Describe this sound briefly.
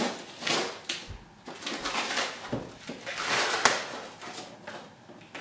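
Cardboard shipping box being handled and opened by hand.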